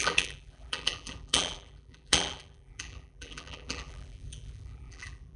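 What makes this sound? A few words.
ratchet wrench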